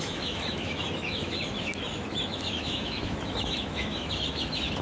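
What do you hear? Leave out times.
A flock of five-week-old chicks (Barred Plymouth Rocks, Golden Buffs and Easter Eggers) peeping constantly, many short high peeps overlapping.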